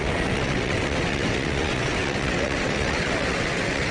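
Steady rushing noise of surf and wind at the beach, with wind rumbling on the microphone.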